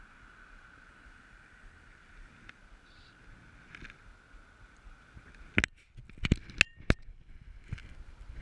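Steady rush of river water while a hooked grayling splashes at the surface on a fly line. About five and a half seconds in, a quick series of sharp clicks and knocks close to the microphone, with a few lighter ones near the end.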